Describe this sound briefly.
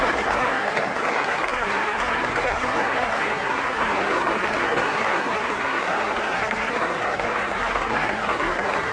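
Audience applauding steadily: dense, even clapping that holds at one level throughout.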